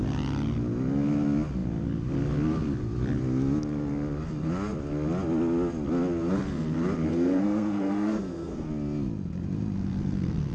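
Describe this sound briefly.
Dirt bike engine, heard from on the bike while racing, revving up and dropping back again and again as it accelerates out of turns and shifts.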